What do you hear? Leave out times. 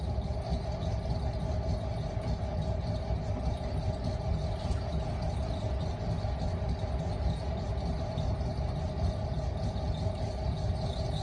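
Potter's wheel running steadily with a low rumble and a continuous high squeal from its drive.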